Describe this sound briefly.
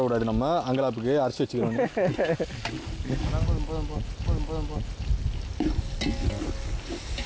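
Fried onions, ginger-garlic paste and tomatoes sizzling in hot oil in a large aluminium pot over a wood fire, while a metal ladle stirs them.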